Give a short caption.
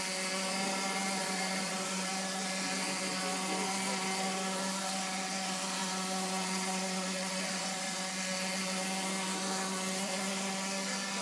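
Plaster spraying machine running steadily: a constant motor hum at one pitch under the hiss of plaster being sprayed from the hose's spray gun onto a brick wall, applying the first coat of render.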